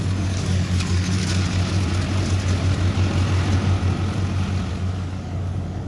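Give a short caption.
Kubota combine harvester running steadily as it cuts ripe rice, its diesel engine giving a constant low hum over a rushing mechanical noise.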